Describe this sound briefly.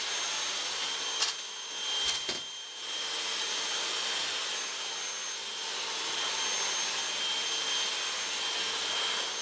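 Hoover WindTunnel upright vacuum cleaner switched on.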